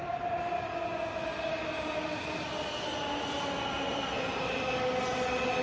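A Washington Metro (WMATA) train pulling into an underground station, its propulsion whine sliding down in pitch as it brakes, over wheel and rail noise that grows a little louder as it comes alongside.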